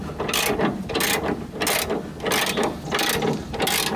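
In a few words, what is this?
ratchet wrench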